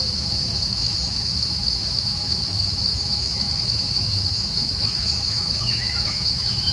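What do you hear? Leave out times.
Steady high-pitched insect chorus, unbroken throughout, with scattered short chirps over a low rumble.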